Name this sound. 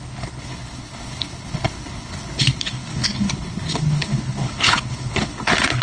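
blind bag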